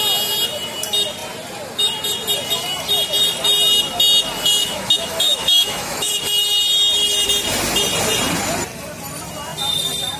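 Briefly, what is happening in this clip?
Busy street-market traffic: people talking amid passing motorbikes, bicycles and a truck, with high-pitched horn toots sounding on and off.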